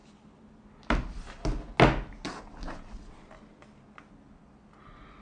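Hard knocks and taps as an iPad Pro and a MacBook Pro are handled against each other on a desk: three sharp knocks close together about a second in, then a few lighter clicks.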